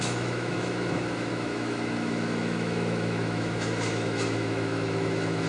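Drive motor of a gear test rig running with a steady hum, with a few faint light clicks.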